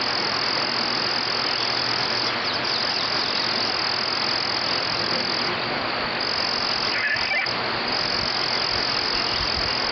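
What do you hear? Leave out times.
A faint, steady, high-pitched chorus of calling animals from the surrounding woods and field.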